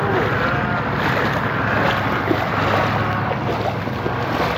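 Floodwater sloshing and splashing as people wade through it, with wind buffeting the microphone and a truck's diesel engine running low and steady underneath.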